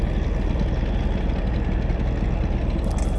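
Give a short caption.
Small river boat's engine running steadily at low speed, an even low rumble, with a few sharp clicks as the fishing rod and reel are handled.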